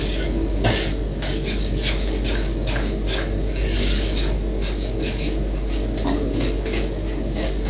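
Hand whisk stirring a thick cream mush in a glass bowl: light scraping and tapping strokes against the bowl, about three a second.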